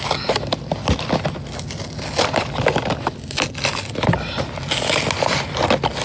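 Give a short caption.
Blister packaging of a diecast toy car being torn open by hand: the cardboard backing card and clear plastic shell crinkle and tear, with irregular sharp cracks and clicks.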